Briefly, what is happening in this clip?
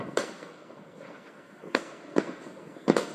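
Neighbourhood fireworks going off: about a dozen sharp bangs and pops at irregular intervals, some in quick pairs, each with a short echoing tail.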